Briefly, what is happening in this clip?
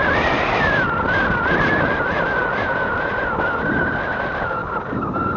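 Riding a bicycle on a paved road: steady wind and tyre noise over a thin whine that wavers and slowly falls in pitch.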